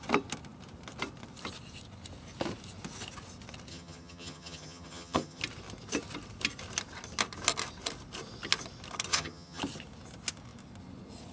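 Plastic clicks and rattles as fingers work the wiring connector and red locking tab on a 9007 halogen headlight bulb. The sharp, irregular clicks come thickest in the second half.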